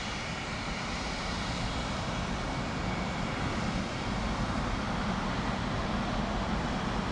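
Boeing 777F freighter's twin GE90 turbofans at taxi power as the jet rolls slowly past: a steady jet rumble and hiss with a faint whine, swelling slightly about four seconds in.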